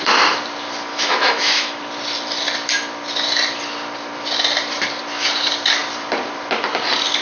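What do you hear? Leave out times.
Fiberglass cloth being handled and smoothed on a mold: irregular rustling and scraping.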